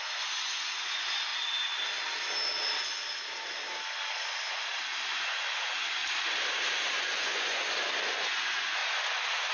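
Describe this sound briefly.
Diesel-hauled freight train passing.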